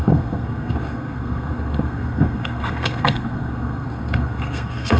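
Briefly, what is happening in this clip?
Hands handling iPhone packaging: the coiled charging cable, a paper insert and the cardboard box. Scattered light taps, clicks and paper rustles sound over a faint steady low hum.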